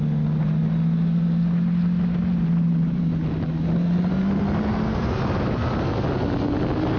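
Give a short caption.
Honda CBR1000 sport bike's inline-four engine running under way.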